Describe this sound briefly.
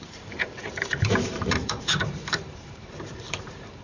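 Scattered small metallic clicks, taps and scrapes as the strainer cover and its screws are fitted back onto an oil burner's fuel pump by hand.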